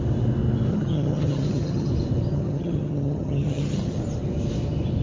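Outdoor ambience: a steady low rumble with a few faint, high chirps, about one and a half seconds in and again around four seconds in.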